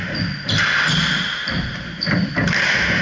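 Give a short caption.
A squash rally.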